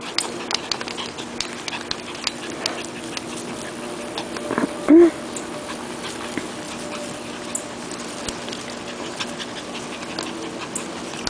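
A Havanese puppy gives one short bark about four and a half seconds in, amid scattered light clicks and rustling from the puppies playing in the grass.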